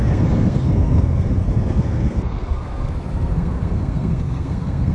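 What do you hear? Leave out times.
Steady low rumble of wind buffeting the microphone on a small boat, with water and boat noise underneath.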